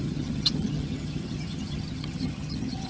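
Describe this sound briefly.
Small birds chirping and twittering over a continuous low rumble of distant rolling thunder.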